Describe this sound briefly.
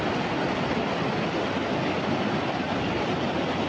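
Rushing water of a shallow, rocky river running over stones: a steady, loud rush.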